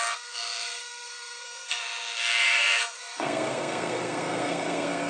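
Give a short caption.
Sherline mini mill running with a steady whine while its fly cutter faces a small aluminium block.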